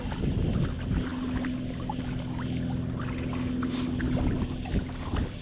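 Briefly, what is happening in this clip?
Shallow water sloshing and wind on the microphone around a wading angler, with a steady low hum underneath and scattered small clicks and splashes.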